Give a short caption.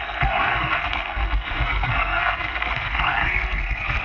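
Electric motors of radio-controlled short course trucks whining, the pitch rising and falling again and again as they accelerate and slow, with a low rumble underneath and a few sharp knocks.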